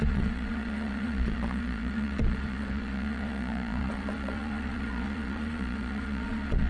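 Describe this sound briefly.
Steady electrical hum and buzz from the recording setup, with a handful of short soft knocks and clicks from computer keyboard keys and the mouse.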